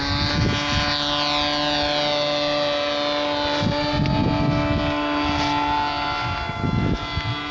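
Engine of a radio-control model Extra 330 aerobatic plane running at a steady high speed, a constant buzzing drone. Short bursts of low noise come about 3.5 and 6.5 seconds in.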